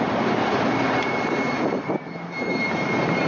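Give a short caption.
Busy city street traffic.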